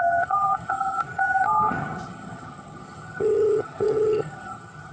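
Telephone call being placed: six quick touch-tone (DTMF) keypad beeps as a number is dialled, then, after a short pause, one low double ring of the ringback tone as the call rings through.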